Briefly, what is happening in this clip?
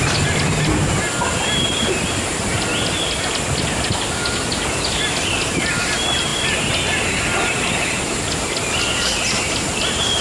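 Wild birds calling over outdoor ambience.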